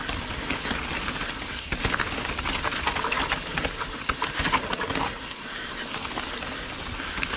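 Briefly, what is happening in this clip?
Mountain bike riding fast down a dirt and loose-gravel trail: tyres crunching and skidding over the ground, the bike rattling over bumps, and wind rushing over the camera microphone, with the level rising and falling through the turns.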